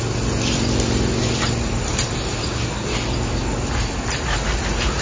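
Insects trilling steadily at a high pitch over a low background rumble, with scattered faint clicks and rustles.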